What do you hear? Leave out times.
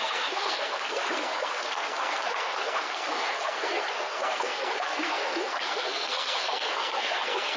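Stream flowing over rocks: a steady rush and trickle of water.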